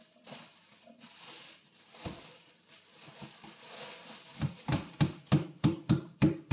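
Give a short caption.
Water running and splashing in a sink in several bursts.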